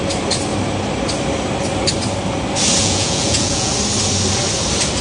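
Steady running noise of tissue-paper converting machinery with a faint constant hum and scattered sharp clicks. Just before the middle, a loud hiss starts and lasts about two seconds.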